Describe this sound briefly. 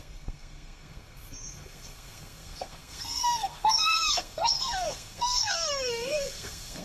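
Alaskan Malamute whimpering.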